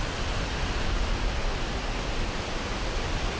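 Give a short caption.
Summer wind blowing through a forest, a steady rushing of air through the trees.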